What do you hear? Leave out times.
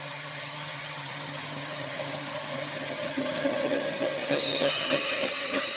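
Small vertical bandsaw running and cutting through stainless steel exhaust tubing, with a steady motor hum under the rasp of the blade.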